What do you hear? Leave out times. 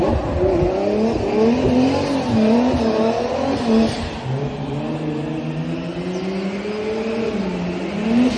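Race car engine revving hard, its pitch climbing and dropping again and again as the car drifts through the corners, fading as it drives away.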